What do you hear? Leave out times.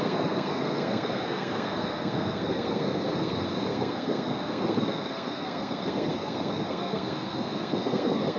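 HU300 light-rail tram pulling away, its wheels and traction motors making a steady rumble.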